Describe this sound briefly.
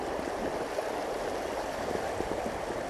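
Paddle strokes splashing and water gurgling around an inflatable kayak, in irregular bursts.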